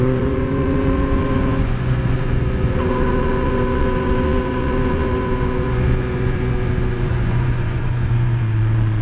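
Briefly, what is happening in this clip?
A 2021 Yamaha MT-09's three-cylinder engine through an Akrapovic full carbon racing exhaust with no dB killer.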